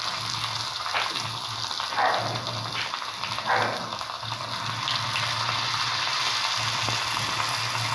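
Potato, corn flour and mint patties deep-frying in hot oil: a steady sizzle and bubbling, with a few brief louder crackles. The sound cuts off abruptly near the end.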